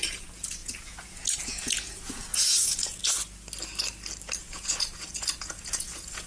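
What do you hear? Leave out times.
Close-miked eating: crunchy bites into crispy fried chicken lollipop and chewing.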